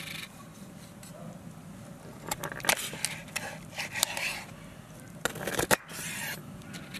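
A kitchen knife cutting a raw whole chicken apart on a wooden cutting board. There is scraping and cracking through bone and joints, and a few sharp knocks of the blade on the board, clustered about three seconds in and again near six seconds.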